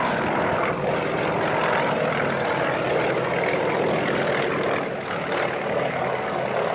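Propeller aircraft running steadily overhead: the nine-cylinder radial engines of a Yak-55 and a Yak-18T flying in formation.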